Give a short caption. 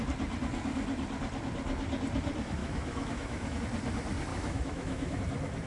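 Sailboat under way: wind buffeting the microphone over a steady low engine drone, with water washing along the hull.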